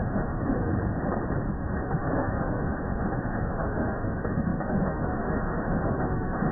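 A fountain's water jet splashing steadily into its pool, an even, muffled rush.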